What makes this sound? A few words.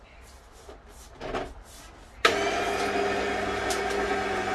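juicer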